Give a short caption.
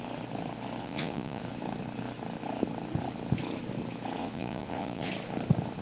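Kitten purring faintly and steadily while being stroked, with a few soft clicks and rustles.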